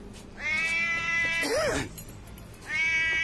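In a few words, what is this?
cat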